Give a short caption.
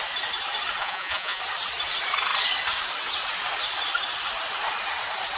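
Outdoor nature ambience: a steady high insect hiss, with short bird chirps and three rapid trills.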